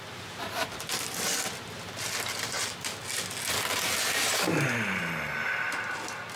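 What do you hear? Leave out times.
Styrofoam packing sheets squeaking, creaking and scraping against cardboard in irregular bursts as a wooden mantel clock case is worked out of a tight styrofoam-lined box.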